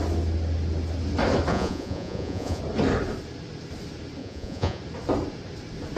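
Pool balls on a bar-box pool table. A low rumble, typical of a pocketed ball rolling through the table's ball-return channel, ends in a clunk about one and a half seconds in, followed by several scattered knocks.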